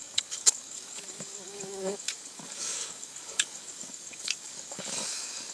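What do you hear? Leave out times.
Close-up eating sounds from a man eating rice and fish by hand: scattered wet clicks and smacks of chewing and of fingers in the food. Behind them a steady, high-pitched, fluttering insect trill runs on without a break.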